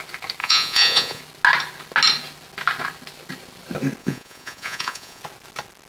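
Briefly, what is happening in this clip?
Kitchen utensils clinking and scraping against dishes in irregular bursts as filling is spooned out.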